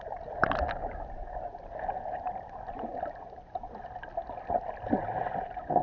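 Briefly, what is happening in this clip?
Muffled underwater water noise heard through a waterproof action-camera housing.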